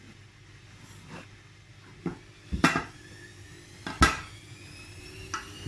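Aluminium tube cake tin being flipped over onto a plate and knocked down on the table to turn out a baked cake: a few sharp clunks, the two loudest about a second and a half apart, the later one leaving the tin ringing briefly.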